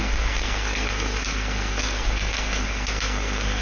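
Computer keyboard typing: a run of irregular keystroke clicks over a steady low electrical hum.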